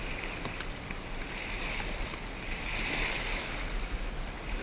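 Small lake waves lapping at a pebbly shoreline, the wash swelling and easing, with a steady low wind rumble on the microphone.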